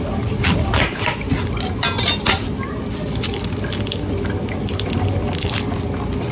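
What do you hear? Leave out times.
Zucchini sautéing in a hot frying pan, sizzling steadily, with scattered clicks and knocks of a utensil against the pan as it is stirred.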